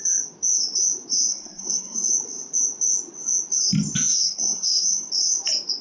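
A cricket chirping in a steady run of quick high chirps, a few a second, with a brief knock of metal parts being handled about four seconds in.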